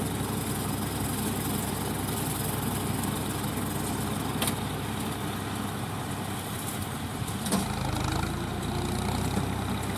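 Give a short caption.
Deutz D5006 tractor's diesel engine running steadily while powering a tractor-mounted mini round straw baler.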